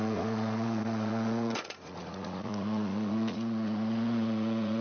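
Corded Greenworks electric lawn mower's motor running with a steady hum. About two seconds in, the spinning blade strikes an iPhone 6 with a loud, sharp crack, and the motor briefly bogs before coming back up to speed.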